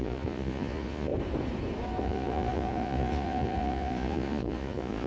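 Express passenger train running, heard from aboard: a steady rumble of wheels on the track with a few scattered clacks. A faint steady whine comes in about two seconds in and lasts about two seconds.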